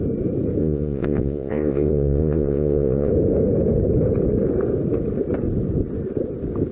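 Wind buffeting a point-of-view camera's microphone as a mountain bike runs fast down a dirt forest trail, a steady low rumble that is loudest in the middle, with a few sharp clicks and knocks from the bike rattling over the ground.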